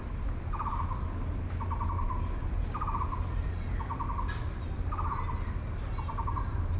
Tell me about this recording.
Birdsong, Frogs sound, Aircraft flying through